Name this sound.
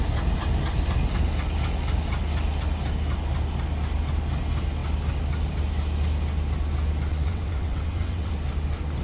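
diesel locomotive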